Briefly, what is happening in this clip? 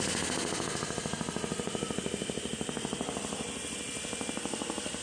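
Boeing CH-47 Chinook tandem-rotor helicopter flying past.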